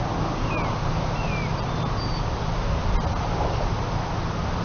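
Steady wind noise on the microphone, with a low rumble, and a few short falling bird chirps in the first couple of seconds.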